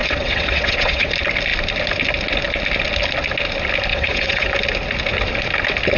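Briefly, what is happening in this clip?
Underwater ambience picked up by a submerged camera: a steady hiss full of frequent, irregular small clicks and crackles.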